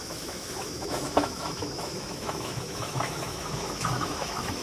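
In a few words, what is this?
footsteps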